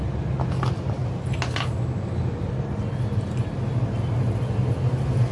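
Steady low background hum, with a few light clicks and a short clatter of tableware about a second in.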